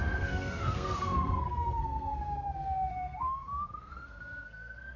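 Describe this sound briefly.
Ambulance siren on a police van wailing in a slow cycle: each cycle jumps up, climbs and holds high.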